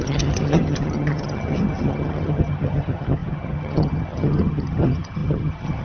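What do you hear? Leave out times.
Wind buffeting the camera microphone in an open boat.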